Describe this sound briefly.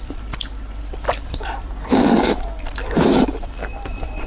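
Close-miked eating sounds: chewing and biting on sauce-braised meat and rice, with many small wet clicks.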